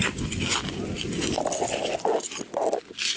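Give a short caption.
Footsteps crunching irregularly over dry leaves and twigs on a path, over a steady low rumble.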